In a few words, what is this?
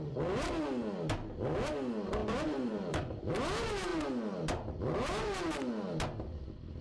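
motorcycle engine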